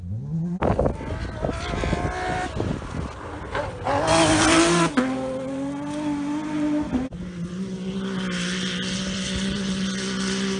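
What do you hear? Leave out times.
Off-road buggy engine revving as it is driven hard around a dirt course, its pitch climbing, holding steady and dropping again over and over.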